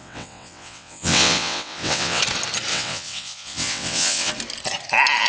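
Keys on a lanyard jangling and clinking, with rustling handling noise and footsteps. A short squeak comes near the end.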